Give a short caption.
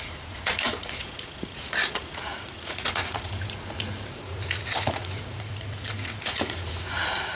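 A knife shaving the edge of a hand-cut piece of half-inch drywall, trimming the patch so it fits the hole.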